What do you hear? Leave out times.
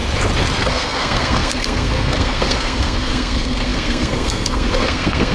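Wind buffeting a helmet or handlebar action camera as a mountain bike rolls along a dirt singletrack, with the tyres running over the dirt. A few sharp clicks and knocks from the bike over the bumps stand out.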